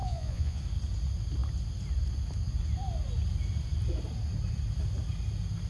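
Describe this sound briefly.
Outdoor ambience: a steady low rumble under a faint, steady high insect drone.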